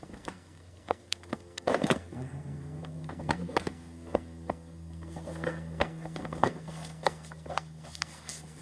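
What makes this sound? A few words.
headlight housing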